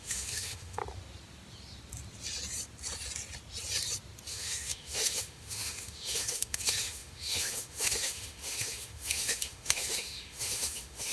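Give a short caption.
Hand drill friction fire: a mullein spindle spun back and forth between the palms, its tip grinding in the notch of a yucca hearth board with a dry, scratchy rub on every stroke.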